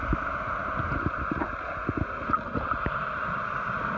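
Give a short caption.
Muffled underwater sound picked up by a submerged camera: a steady water hiss with gurgling and irregular low thumps.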